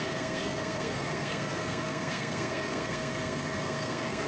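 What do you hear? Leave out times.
A machine running continuously.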